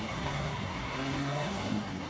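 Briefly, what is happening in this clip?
Chevrolet Chevette's four-cylinder engine running after 26 years laid up, its speed rising and falling. It runs without a drive belt, on a carburettor with a worn emulsion-tube part.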